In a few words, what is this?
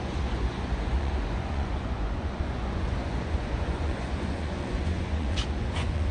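traffic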